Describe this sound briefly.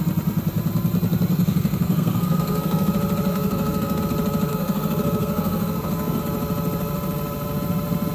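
Toy washing machine's small drum motor starting up after a couple of clicks.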